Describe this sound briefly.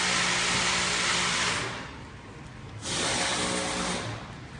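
Steady rushing noise of an electric machine with a low hum.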